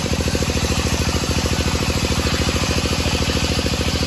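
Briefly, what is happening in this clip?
Home-built table circular saw ripping a dry teak board lengthwise.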